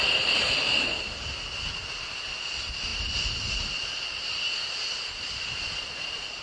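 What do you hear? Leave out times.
F-16 fighter jets' engines with a steady high whine.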